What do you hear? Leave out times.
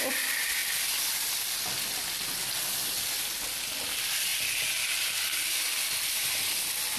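Fish pieces shallow-frying in hot oil in a pan, a steady sizzle, while they are turned over in the pan.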